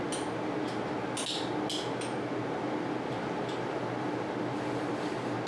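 A few light clicks and ticks from handling bicycle brake cable housing and its frame clips, the two loudest about a second and a half and two seconds in, over a steady room hum.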